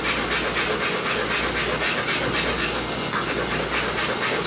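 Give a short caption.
Rottweiler panting in a fast, even rhythm while lying on her side.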